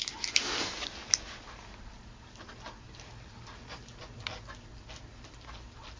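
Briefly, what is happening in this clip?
Cats sniffing, licking and rubbing at silvervine on a carpet: scattered small clicks, scuffs and rustles.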